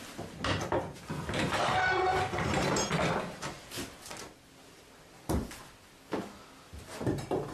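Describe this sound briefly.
Irregular wooden knocks and scraping from hand work on old floorboards, ending with a steel pry bar scraping and levering at a wooden skirting board.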